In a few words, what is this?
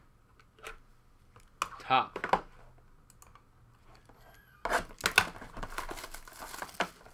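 packaging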